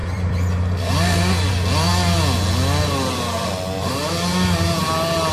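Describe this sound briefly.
Chainsaw running and cutting.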